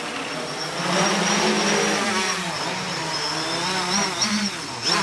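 DJI F550 hexacopter's six E305 brushless motors and propellers buzzing in flight, getting louder about a second in as it comes down close. The pitch wavers and swings quickly near the end as the throttle shifts.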